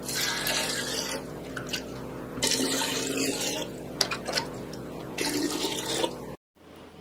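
Water poured from a jug into a clay pot: faint pouring and splashing in three spells. It cuts off suddenly a little before the end.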